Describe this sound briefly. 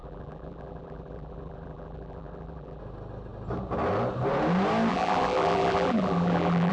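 Austin-Healey Sprite's four-cylinder BMC A-series engine heard from inside the stripped cockpit.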